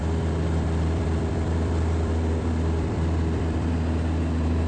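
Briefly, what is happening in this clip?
Light propeller aircraft's engine and propeller droning steadily in cruise, heard from inside the cockpit, with two brief dips in loudness.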